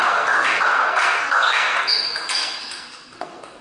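Table tennis rally: the ball clicks off the bats and the table in quick succession, a few hits a second, with a short high squeak about two seconds in. The hits stop and the hall goes quieter as the point ends.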